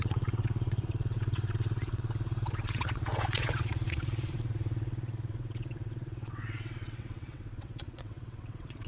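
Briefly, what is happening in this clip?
Hands splashing and sloshing in shallow muddy water while groping in the mud for fish, in short irregular strokes.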